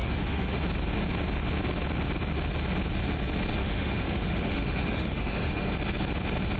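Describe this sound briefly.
Steady cabin noise of a Boeing 737-200 on approach: its Pratt & Whitney JT8D turbofan engines running with a rush of airflow, under a faint steady high whine.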